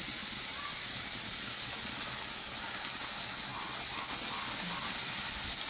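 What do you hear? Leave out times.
Golgappa puris sizzling as they deep-fry in hot oil in a metal kadhai: a steady hiss. Two or three sharp knocks stand out.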